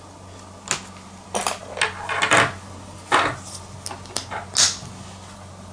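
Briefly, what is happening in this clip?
K'nex plastic rods and connectors being handled and snapped together, with pieces scraping and knocking on a wooden tabletop: a scattered run of small clicks and rattles.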